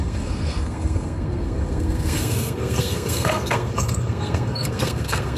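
Street trials bike hopping up onto a concrete bench and balancing along it: a few sharp knocks of the tyres landing and tapping on the concrete, the loudest about three and a half seconds in, over a low steady background rumble.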